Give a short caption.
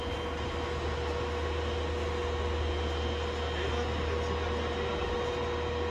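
KUHN vertical twin-auger feed mixer running with a hay bale in the tub: a steady mechanical whine over a low rumble that swells and eases as the augers work the bale.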